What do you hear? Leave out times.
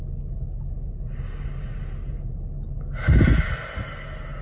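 A woman breathes in softly.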